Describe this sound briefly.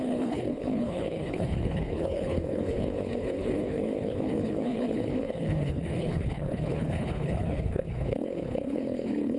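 Kawasaki KX450F motocross bike's single-cylinder four-stroke engine revving hard on a lap, its pitch rising and falling again and again as the rider opens and shuts the throttle and shifts.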